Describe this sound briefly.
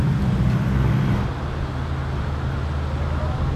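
City street traffic.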